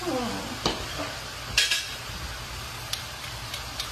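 Shaved beef sizzling faintly in a skillet while a metal garlic press and spoon clack several times as garlic is pressed and knocked off over the pan; the sharpest clack comes a little under two seconds in.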